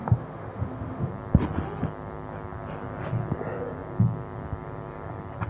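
Steady electrical hum with a few soft, low thumps scattered through it.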